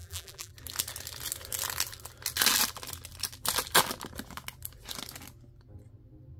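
Foil wrapper of a hockey card pack crinkling and tearing as it is pulled open by hand, loudest about two and a half and three and a half seconds in. It stops about five and a half seconds in.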